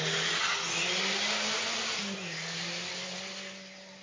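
Slalom race car's engine running hard as the car drives through the cones and passes close by. Its note drops a little just over two seconds in, then fades as the car drives off up the road.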